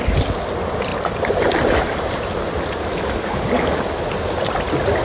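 Paddles dipping and splashing in calm river water, with water lapping against an inflatable kayak, and a louder paddle splash about one and a half seconds in.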